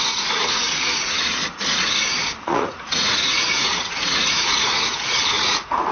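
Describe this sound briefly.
A gouge cutting a spinning blank of fresh maple on a wood lathe, a steady rough hiss of shavings coming off the wood. It breaks off briefly a few times.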